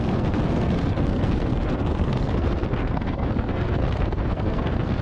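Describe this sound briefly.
Wind buffeting the microphone: a loud, steady rushing noise with no engine tone or other distinct sound standing out.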